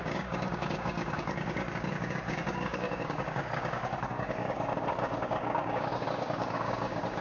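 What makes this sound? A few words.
outboard motor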